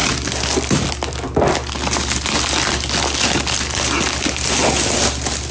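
Crinkling of a plastic-wrapped rolled canvas and a cardboard box being opened and handled, with a few sharp knocks, the loudest about one and a half seconds in.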